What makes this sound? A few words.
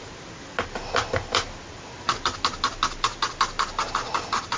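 paintbrush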